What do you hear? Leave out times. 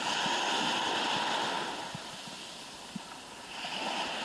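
Small waves breaking and washing up a shore of smooth white pebbles.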